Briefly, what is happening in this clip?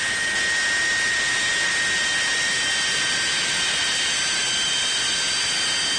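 A B-52H Stratofortress's eight TF33 turbofan engines whine loudly at close range as the bomber taxis past, with several steady high tones over a rush. After a cut they are heard from afar as a low rumble.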